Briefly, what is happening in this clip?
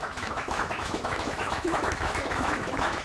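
A small group of people applauding.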